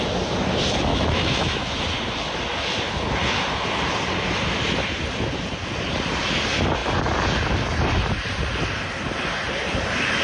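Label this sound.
jet engine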